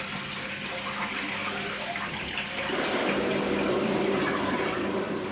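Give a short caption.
Fisher & Paykel SmartWash top-loading washing machine spraying water onto wet clothes in its drum, a steady rush of splashing water over a low hum from the machine. It now runs with a new drain pump, without the noise of the worn one.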